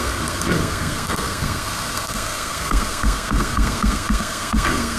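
Computer keyboard keystrokes: the F key (make edge/face in Blender) tapped about seven times in a quick run of sharp clicks, roughly three a second, starting about three seconds in, with the last the loudest.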